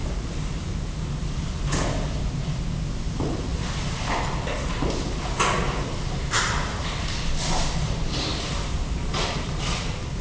Lewins Ln, Berwick-upon-Tweed, UK - inside the church of St Mary the Virgin ...
inside the church of St Mary the Virgin ... Lindisfarne ... lavalier mics clipped to sandwich box ... background noise ...